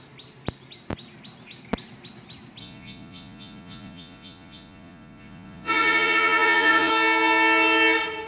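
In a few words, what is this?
train horn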